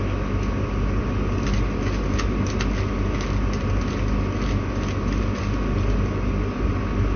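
Plastic Rubik's cube being turned by hand, a quick run of light clicks from the layers snapping round between about one and a half and five and a half seconds in, over a steady mechanical hum.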